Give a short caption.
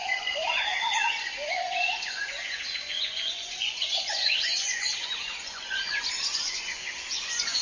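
Tropical forest bird chorus: many birds chirping and calling at once in quick, overlapping notes.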